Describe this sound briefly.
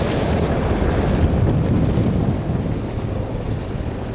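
Vehicles driving along a gravel track.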